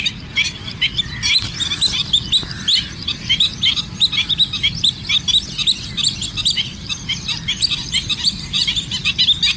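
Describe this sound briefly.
Many birds chirping in rapid, overlapping short calls.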